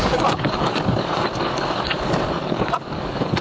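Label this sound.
rumble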